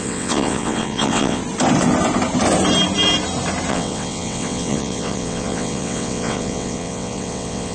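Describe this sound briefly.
Volvo EC480DL crawler excavator's diesel engine running steadily under digging load. Several loud metallic knocks and scraping clatter come from the bucket working the earth.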